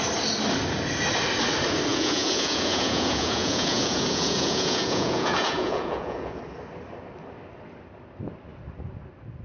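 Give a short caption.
Double-stack intermodal container freight train rolling past close by, its wheels running loud over the rails.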